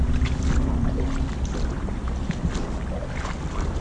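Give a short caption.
Footsteps wading through a shallow, sandy-bottomed creek: water sloshing and splashing around the legs with each stride, over a steady low rumble.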